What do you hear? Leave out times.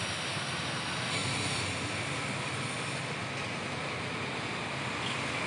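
Steady street traffic noise, a continuous rush of passing vehicles.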